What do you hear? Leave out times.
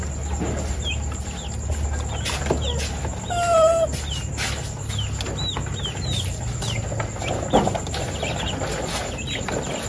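Birds calling, scattered short clucks and chirps with a few rising squeaks.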